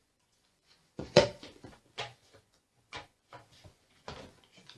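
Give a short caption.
A handful of short wooden knocks and clatters as boards are handled on a workbench.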